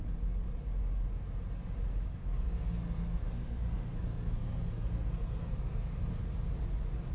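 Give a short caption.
Semi-truck diesel engine running as the truck rolls slowly, heard from inside the cab as a steady low rumble.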